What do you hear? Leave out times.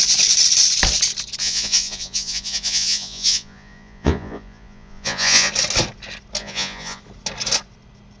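Spice shakers shaken over raw pork steaks.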